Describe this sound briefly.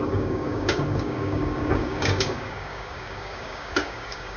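Huwa Deluxe 65 washing machine on its wash cycle.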